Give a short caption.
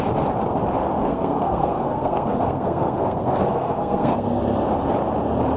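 Steady rush of wind buffeting the microphone of a moving dirt bike, with the Kawasaki KLX150L's single-cylinder four-stroke engine running faintly beneath it.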